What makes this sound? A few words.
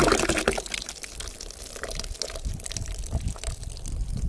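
pouring liquid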